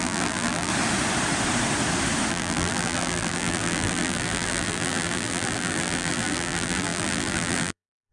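Mountain stream rushing over rocks in white-water rapids: a steady loud rush of water that cuts out abruptly near the end.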